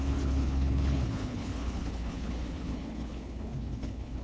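Jet ski engine running hard, then easing off about a second in, its pitch sliding down to a lower, steady run. Wind and water rush on the microphone throughout.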